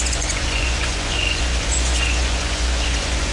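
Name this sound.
hummingbird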